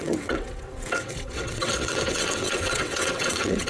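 Hands working the mounting hardware of a steel tube step: a few knocks, then a few seconds of fast, fine clicking and rustling as the bolt is threaded through the bracket into the step's fitting and the bar is handled in its plastic wrap.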